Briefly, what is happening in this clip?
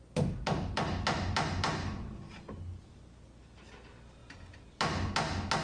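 Hammer driving a nail into the cedar frame of a wooden hive floor: a short run of about seven quick blows, a pause.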